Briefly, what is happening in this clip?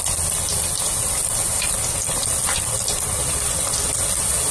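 Breaded chicken breast strips deep-frying in hot oil: a steady high sizzle with many small pops and crackles as the coating browns.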